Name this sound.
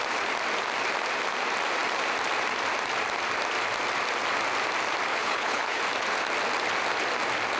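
applause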